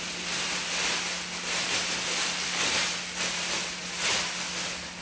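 Clear plastic crinkling and rustling in irregular swells as a hoop skirt wrapped in it is twisted and folded by hand, over a steady low hum.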